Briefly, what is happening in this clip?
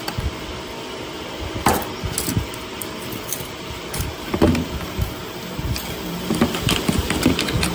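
A thin metal tool and fingers scraping and picking dried, caked sand out of a small plastic RC boat hull.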